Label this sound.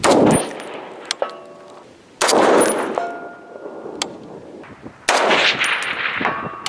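rifle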